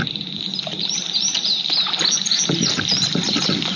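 Songbirds chirping, with scattered light knocks and clicks.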